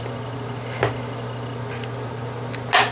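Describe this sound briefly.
Plastic case of an Android TV box clicking and snapping as a thin pick pries at the seams between its pieces: four sharp clicks.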